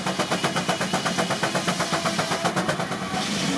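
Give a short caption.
Steam-powered circular sawmill at work: a Case steam traction engine's exhaust beats fast and evenly under the load of the saw cutting hardwood.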